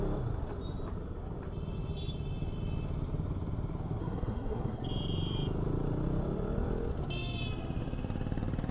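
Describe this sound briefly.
KTM RC 200's single-cylinder engine running under way, its pitch rising as it pulls away, over steady road noise. Several short horn honks come from traffic along the way.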